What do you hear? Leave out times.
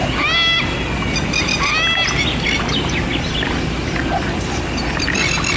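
Several birds calling.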